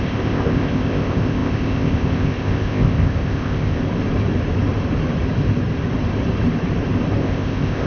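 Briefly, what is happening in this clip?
Class 471 electric multiple unit running along the line: a steady rumble of wheels and running gear on the track.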